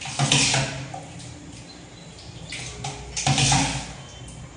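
A spoon stirring curd and vermicelli in a steel pot: two short bursts of wet stirring, near the start and about three and a half seconds in.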